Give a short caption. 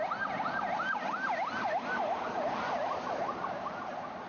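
A siren draws near and passes.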